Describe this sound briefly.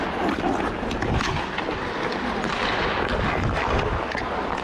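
Ice hockey practice on the rink: skate blades scraping and carving the ice, with frequent sharp clacks of sticks hitting pucks and pucks striking the boards, echoing in the arena, under players' voices.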